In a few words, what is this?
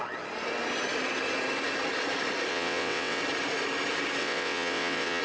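electric mixer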